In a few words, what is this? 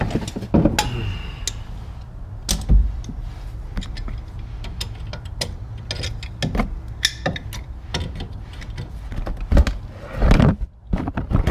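hand tools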